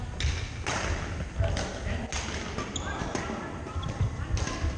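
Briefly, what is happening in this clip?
Badminton rally.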